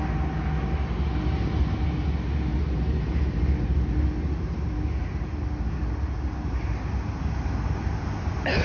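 Norfolk Southern freight train's lead diesel-electric locomotives, a GE AC44C6M and GE Dash 9-40CWs, passing close by with their engines running in a steady low rumble.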